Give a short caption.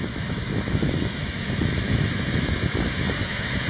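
A-10 Thunderbolt II's twin TF34 turbofan engines running as the jet taxis, a steady jet noise with a faint held tone.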